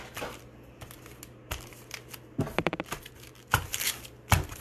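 Foil-wrapped baseball card packs rustling and crinkling as hands pick through a stack of them, with a few sharp clicks and taps spread through, the loudest two near the end.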